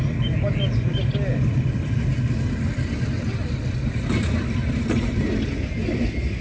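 Outdoor background with a steady low rumble, faint high chirps near the start and again near the end, and two sharp clicks in the middle.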